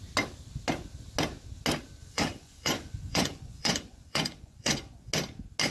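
Rubber mallet tapping the pinion gear into the rear differential housing of a Can-Am Renegade, seating it in a new needle bearing. The taps are sharp and even, about two a second, thirteen in all.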